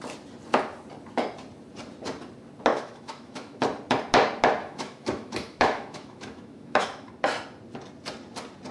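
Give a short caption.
Kitchen knife finely chopping fresh parsley on a cutting board.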